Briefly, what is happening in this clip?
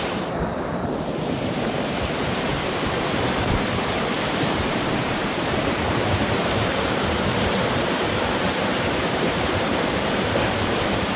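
A mountain trout stream rushing and cascading over mossy boulders, a steady noise of fast water close by.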